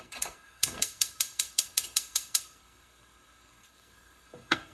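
Gas hob's igniter clicking rapidly, about ten clicks at about five a second, as a burner is lit under a pot of water. A single knock follows near the end.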